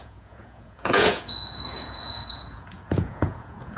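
Hotpoint NSWR843C washing machine being started: a sharp click as the start button is pressed about a second in, then a single high-pitched beep lasting about a second. A couple of short clicks follow near the end as the door lock engages for the 40 °C cycle.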